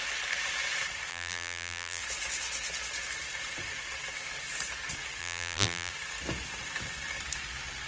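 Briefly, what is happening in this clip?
Beef chunks and onion sizzling in a nonstick frying pan as a wooden spatula stirs and scrapes them. After a short quiet break with a few knocks, diced potatoes go into the hot pan and fry with a steady sizzle.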